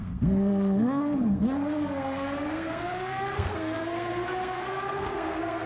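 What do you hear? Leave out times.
Porsche 997 GT3 rally car's flat-six engine at full throttle, its note climbing through the gears.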